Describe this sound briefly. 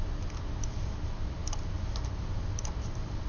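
Sharp clicks of a computer mouse and keyboard, about a dozen spread irregularly, some in quick pairs, over a steady low hum.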